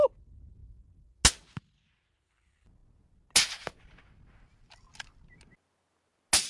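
Three rifle shots, the first about a second in, the next about two seconds later and the last three seconds after that; the later two have a trailing echo. A short rising call is heard just before the first shot.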